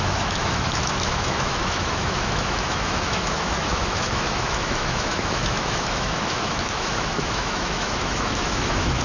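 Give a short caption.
Steady heavy rain falling, with many sharp raindrop ticks on top of a continuous hiss.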